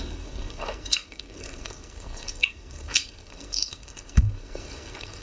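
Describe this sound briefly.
Close-miked eating by hand: wet chewing and mouth smacking on rice and mutton curry, with many sharp irregular smacks.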